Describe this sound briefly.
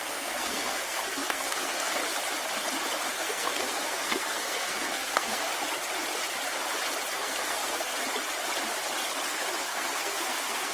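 Shallow river rushing steadily over rocks and small rapids.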